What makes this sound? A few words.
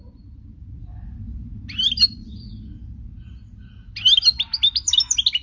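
goldfinch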